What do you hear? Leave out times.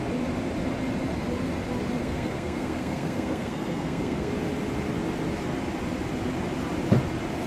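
Steady rushing cabin noise inside an airliner.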